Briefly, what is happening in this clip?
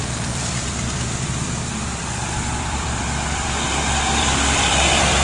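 Road traffic on a wet road: engines of a truck, cars and motorcycles passing.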